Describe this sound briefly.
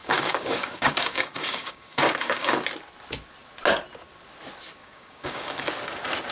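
Rustling and crinkling of nylon fabric and plastic-wrapped kit as items are pushed and packed into a backpack.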